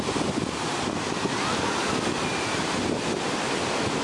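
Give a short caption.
Ocean surf breaking and washing up a sandy beach, a steady rush of waves, with wind buffeting the microphone.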